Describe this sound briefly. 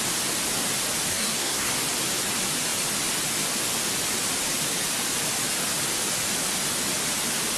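Steady, even hiss, strongest in the high range, with no other sound standing out: the background noise of the recording.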